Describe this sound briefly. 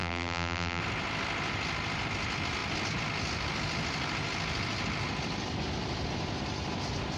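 Steady engine and road noise of a vehicle driving along a paved road.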